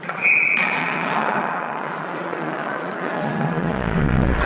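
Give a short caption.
Rumble and wind buffeting on a helmet-mounted camera's microphone in two long stretches.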